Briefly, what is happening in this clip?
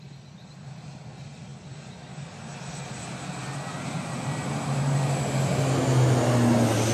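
ATR 42-500 twin-turboprop airliner taking off.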